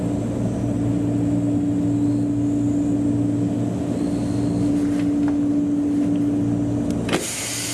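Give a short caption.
Ex-Eidan 3000 series electric train standing at a platform, its on-board equipment giving a steady electric hum.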